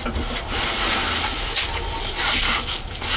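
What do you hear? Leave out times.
Shop rag wiping liquid rust treatment over a rusty steel push-mower deck in irregular swishing strokes.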